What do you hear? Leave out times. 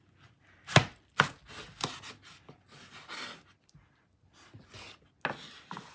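Chef's knife slicing through cantaloupe flesh and rind onto a wooden cutting board.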